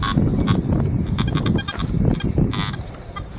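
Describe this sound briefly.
Wind buffeting the microphone, kind of noisy, with several short warbling tones from a metal detector and scattered knocks.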